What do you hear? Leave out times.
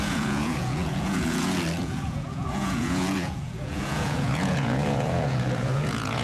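Motocross bikes' engines revving hard.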